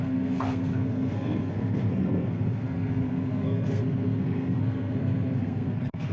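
Steady machine hum and rumble of commercial kitchen ventilation and equipment, with a steady low tone. A few brief clicks come near the start and about three and a half seconds in, and the sound cuts out for an instant near the end.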